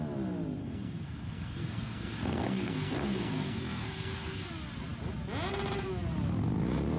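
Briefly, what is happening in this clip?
Several motorcycle engines running together at close range, revved again and again in short throttle blips so that the pitch keeps sweeping up and falling back.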